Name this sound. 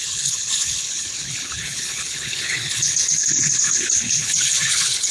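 wildlife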